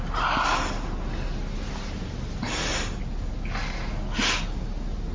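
A woman's soft breaths and sips from a mug: three short breathy sounds, the loudest about half a second in.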